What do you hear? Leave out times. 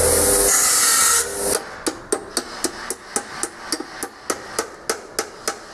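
Workshop tool sounds.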